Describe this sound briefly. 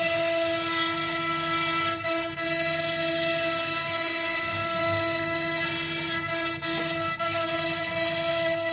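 CNC router spindle running with its bit carving lettering into a wooden board: a steady high whine with several clear tones.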